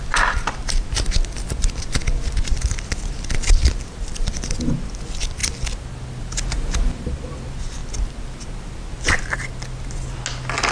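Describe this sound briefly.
Blue slime and clay worked by hand: stretched, folded and squeezed, giving sticky clicks, crackles and soft tearing sounds, with a few louder pops and tears here and there.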